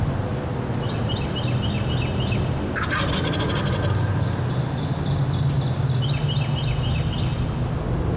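Eastern wild turkey gobblers gobbling at a distance: several faint rattling gobbles, one after another, the strongest about three seconds in.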